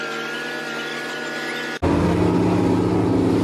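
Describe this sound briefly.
Kubota MU5501 tractor's diesel engine running at steady high revs.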